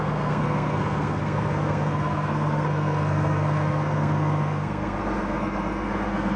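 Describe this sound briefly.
The boat's inboard engine, just fitted with a new thermostat and gasket and refilled with coolant, running steadily at idle.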